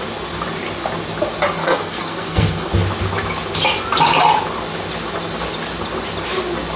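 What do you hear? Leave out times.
Sweet corn curry simmering in a pot.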